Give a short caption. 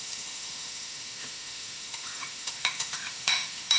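Diced carrots and celery sizzling in melted butter in a stainless steel pot, a steady hiss.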